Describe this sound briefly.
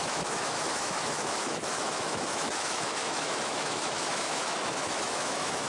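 Small motorboat running at speed through choppy sea: a steady rush of wind buffeting the microphone and water spraying off the hull.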